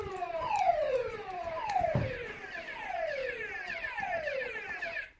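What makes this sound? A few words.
alarm sounder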